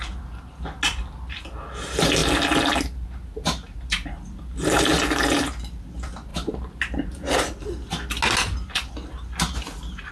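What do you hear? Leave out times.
A person eating ramen noodles in kimchi stew: about five wet slurps of noodles and broth, with chewing and small clicks of chopsticks against the bowl in between.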